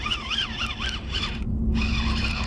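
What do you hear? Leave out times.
A fishing reel being cranked to wind in a heavy, strongly resisting load, its gears whining up and down in pitch with each turn of the handle.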